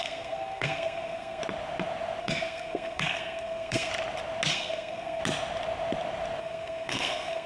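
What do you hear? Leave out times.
A large knife chopping into a branch.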